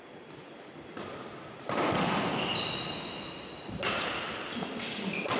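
Badminton rackets striking a shuttlecock during a doubles rally: several sharp hits, the first about one and a half seconds in, each ringing on in the echo of a large sports hall. Short high squeaks come between the hits.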